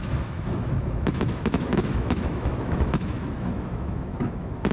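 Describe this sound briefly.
Castillo fireworks display by Pirotecnia Martí: aerial shells bursting in a continuous rumble.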